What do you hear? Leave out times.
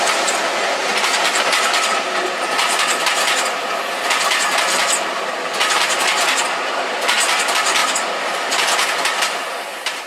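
Railway coaches running past close by.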